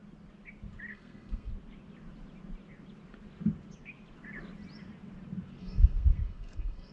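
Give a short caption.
Wild birds chirping: many short, scattered calls over a low outdoor rumble.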